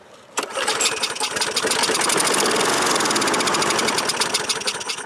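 A Briggs & Stratton single-cylinder lawn mower engine catches about half a second in, runs for about four seconds, then fades out near the end. It is running on starting fluid sprayed into the carburetor throat, which shows the engine has spark and compression but is getting no fuel through the carburetor, blamed on a main jet clogged with old fuel.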